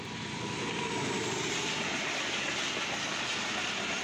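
Diesel-hauled passenger train passing at speed close by: the locomotive and then its carriages rushing past on the rails. The sound swells over the first second, then holds as a steady rushing rumble.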